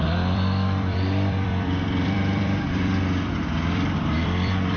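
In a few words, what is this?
engine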